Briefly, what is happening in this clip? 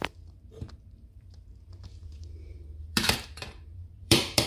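Cooked apple pulp being pressed and scraped through a stainless mesh sieve, wet squishing and scraping with scattered sharp knocks and clinks of utensils against the sieve, glass measuring cup and pot.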